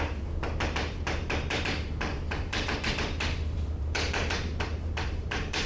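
Chalk writing on a chalkboard: a quick, irregular run of taps and short scratches as words are written out, over a low steady hum.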